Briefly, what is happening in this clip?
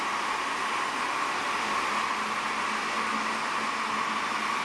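Santiago Metro Concarril NS88 rubber-tyred train running along the station platform: a steady hum and rush from its running gear and equipment, with a low tone that slowly rises in pitch.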